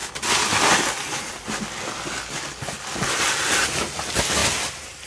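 Cardboard box and plastic packing material rustling as the box is handled and set down, with a few light knocks.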